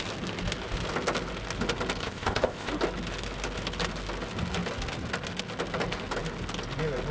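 Hailstones pelting the car's roof and windscreen, heard from inside the cabin: a dense, irregular clatter of sharp ticks over the low, steady drone of the moving car.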